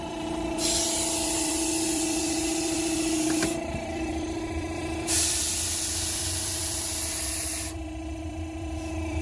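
Compressed air blasting up through the sand in a sand-filled hot tub to fluidize it: two loud hissing rushes of about three seconds each, starting about half a second in and again around the middle. Under them an air compressor's engine runs with a steady hum.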